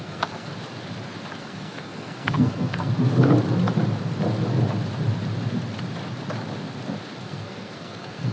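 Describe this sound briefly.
Steady rain falling, with separate drops ticking on nearby surfaces.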